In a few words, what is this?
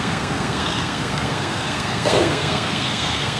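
ambient noise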